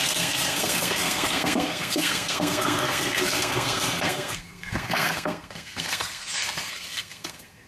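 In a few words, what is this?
tap water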